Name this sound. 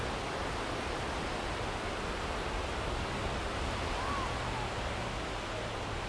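surf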